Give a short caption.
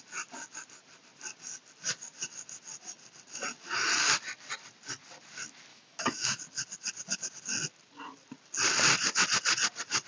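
Makeup brush rubbing over the skin of the cheek and jaw, picked up close by a clip-on microphone.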